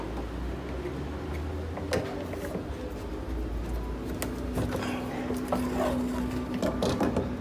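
Scattered clicks and knocks of hands handling the plastic housing, wiring and parts of a dismantled washing machine, with a few sharper knocks close together near the end.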